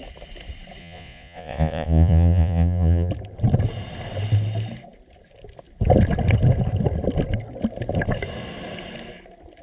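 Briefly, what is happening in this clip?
Scuba diver breathing through a regulator underwater.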